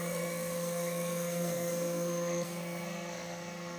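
Hydraulic scrap-metal briquetting press running with a steady machine hum of several held tones. About halfway through, one of the tones drops away and the hum gets slightly quieter.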